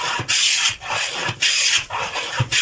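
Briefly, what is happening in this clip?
Wooden hand plane cutting along the edge of a wooden board.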